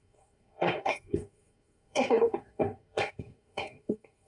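Rolling pin working missi roti dough on a plastic chopping board: a string of short, irregular knocks and rubs as the pin is pushed back and forth.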